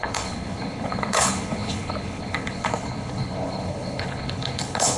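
LEGO pieces clicking: small plastic plates set down on a tabletop and pressed together, a handful of light, sharp clicks, the loudest a little over a second in and near the end.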